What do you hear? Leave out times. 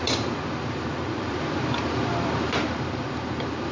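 A metal spatula clinking a few times against a steel wok as fried rice is stirred, over a steady rushing noise.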